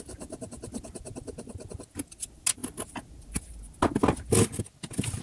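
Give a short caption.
Parts of a rusty cast-iron drill press vise being handled on a workbench: scattered light metal clicks and knocks, with a few louder clatters.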